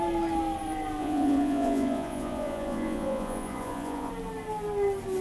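Electric train's inverter and traction motor whine, several tones together falling slowly and steadily in pitch as the train slows under braking, over the rumble of the running gear.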